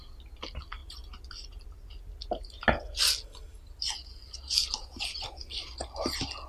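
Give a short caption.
Close-miked chewing of a frozen red ice pop.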